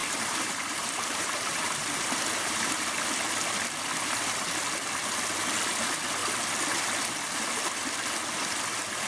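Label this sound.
flowing water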